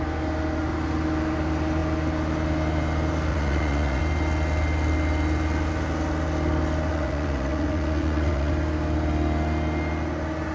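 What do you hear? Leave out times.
Diesel engines of a crawler excavator and a single-drum roller compactor running together.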